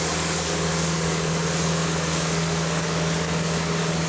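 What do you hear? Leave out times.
Elgin Pelican mechanical broom street sweeper working a wet street: a steady engine drone with a strong low hum, over a constant hiss.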